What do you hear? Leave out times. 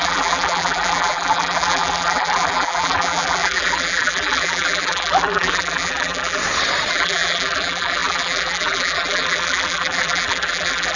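Fast-flowing floodwater rushing and churning beneath a bridge, a steady loud noise of torrential water.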